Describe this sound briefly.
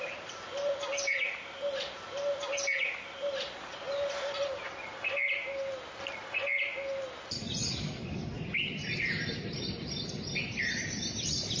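Small birds chirping in short, repeated calls.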